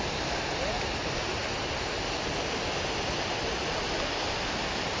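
Steady wash of ocean surf breaking on the beach.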